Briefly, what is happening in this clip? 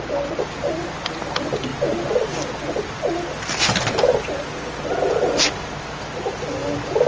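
Domestic pigeons cooing, faint low coos repeating throughout, with a couple of sharp clicks late on.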